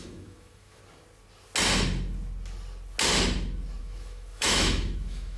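Barbell loaded with 20 kg rubber bumper plates hitting the lifting platform as deadlift reps are set down, three times about a second and a half apart, each a sharp thud with a slowly fading ring.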